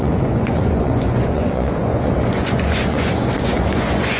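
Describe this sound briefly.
Steady low rumble of street noise and wind on a phone microphone while walking.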